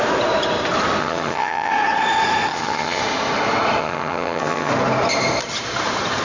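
Badminton play in a reverberant sports hall: sharp pops of rackets striking the shuttlecock, with short high calls from players, the clearest one about a second in.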